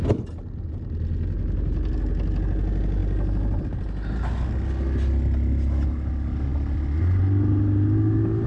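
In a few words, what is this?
outboard motor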